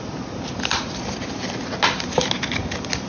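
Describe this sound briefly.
Trading cards being handled and set into clear plastic display stands: scattered light clicks and brief card rustles.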